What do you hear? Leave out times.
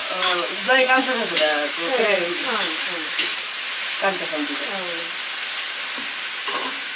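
Chopped mutton frying with a steady sizzle in an iron wok, stirred with a metal ladle that scrapes and knocks against the pan in many sharp clicks.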